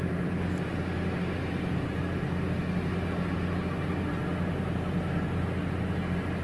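A ship's diesel engine running steadily, a low even drone with a light hiss over it.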